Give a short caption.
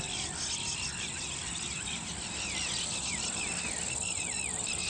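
Crickets trilling steadily at a high pitch, with many short chirps layered over them.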